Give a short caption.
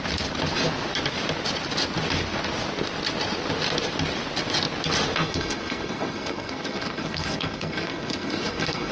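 A cutter's blade cutting small holes in milk-carton card: faint, irregular clicks and scratches, a few sharper snicks among them.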